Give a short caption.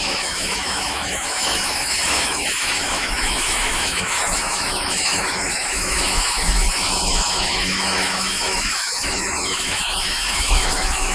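Water jet from a Ryobi 1600 psi electric pressure washer's turbo nozzle hissing steadily against asphalt roof shingles as moss is blasted off.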